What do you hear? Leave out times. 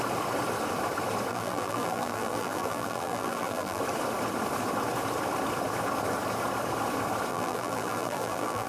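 Steady rushing background noise with no distinct bird calls.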